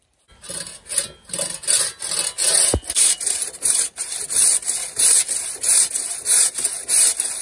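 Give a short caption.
Green wood being worked with hand tools: a few heavy knocks of a wooden maul driving a splitting blade into a log.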